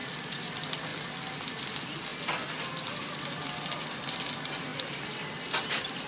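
Meat sizzling on a tabletop jingisukan grill: a steady hiss, with a few light clicks and taps around two and a half seconds in and again near the end.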